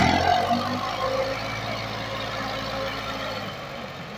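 Massey Ferguson 240 tractor's three-cylinder diesel engine revving hard under heavy load as it drags a loaded trolley through deep mud. It is loudest at the start, then eases off gradually and drops near the end.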